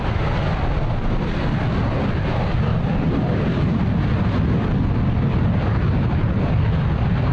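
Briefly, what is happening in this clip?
Northrop F-5's twin J85 turbojets.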